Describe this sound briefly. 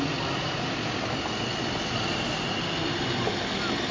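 Heavy trucks hauling a house on a trailer.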